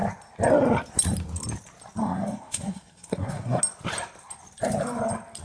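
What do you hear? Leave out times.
Two dogs, an English pointer and an Italian greyhound puppy, play-fighting with growls and the odd bark in many short bursts, one after another.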